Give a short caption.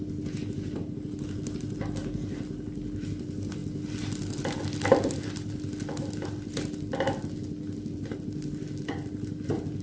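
Mkhanfar pancakes sizzling softly in a seven-cup nonstick pancake pan, over a steady low hum. A handful of light taps and clicks come as they are turned over by hand and with a spatula.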